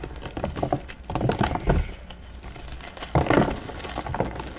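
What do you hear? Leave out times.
Reformed gym chalk blocks crunching and crumbling under the fingers as chunks are squeezed and broken off, in irregular runs of dry crackly crunches.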